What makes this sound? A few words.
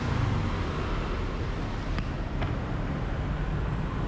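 traffic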